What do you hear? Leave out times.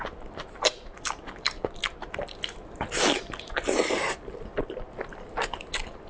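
Close-miked eating: a person biting and chewing sauce-covered braised meat, with irregular wet mouth smacks and sharp clicks. Several louder bites are scattered through.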